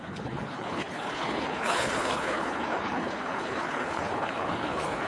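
Outdoor city ambience: a steady rush of street traffic mixed with wind on the microphone.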